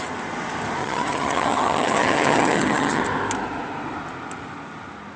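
A car passing by: road and engine noise swells to a peak about halfway through and fades away. A few light clicks, with a sharper tick near the end.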